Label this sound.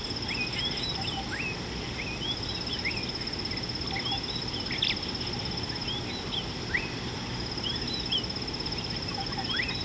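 birds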